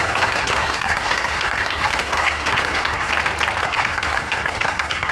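Audience clapping: a steady round of applause.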